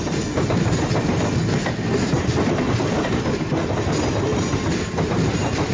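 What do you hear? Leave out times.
Stainless-steel passenger cars of an excursion train rolling past close by, a steady rumble of wheels on the rails with a running clatter of clicks.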